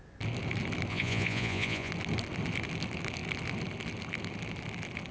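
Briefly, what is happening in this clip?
Heavy rain hitting a motorcycle-mounted camera and its housing: many sharp drop strikes over a steady hiss of rain and road spray.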